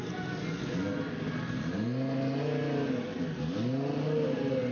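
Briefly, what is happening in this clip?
Fiat Marea's turbocharged five-cylinder engine revved over and over, the pitch climbing and dropping with each blip.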